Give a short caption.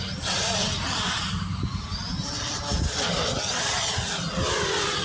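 450-size quadcopter's electric motors and propellers whining, the pitch sweeping up and down again and again as the throttle changes through its manoeuvres. A low rumble of wind on the microphone runs underneath.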